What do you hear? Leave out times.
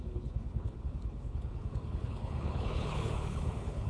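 Motorcycle engine idling with a steady low throb.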